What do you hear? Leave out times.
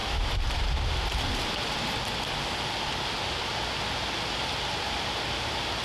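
Steady rain falling on a wet paved driveway and lawn, an even hiss.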